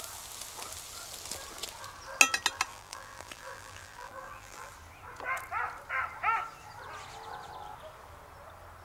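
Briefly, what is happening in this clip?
Farm poultry calling.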